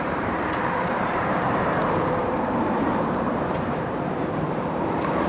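Steady street traffic noise: passing road vehicles as an even rushing hum, with a faint steady tone underneath.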